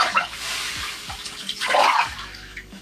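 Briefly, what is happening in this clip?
Water sloshing and splashing in an ice-fishing hole as a northern pike thrashes and is pulled out by hand, in several bursts.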